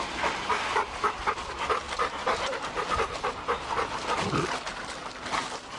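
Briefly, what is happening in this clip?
Several Labrador retrievers panting steadily as they play and move about, paws scuffing on gravel, with a few brief drop-outs.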